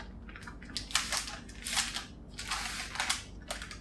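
Parchment paper crinkling and rustling in a handful of short bursts as hands grip and lift its edge under a baked sponge-cake sheet.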